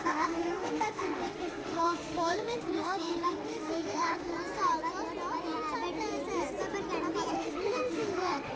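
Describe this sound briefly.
Children's voices: a girl talking close by over a steady babble of many children speaking at once.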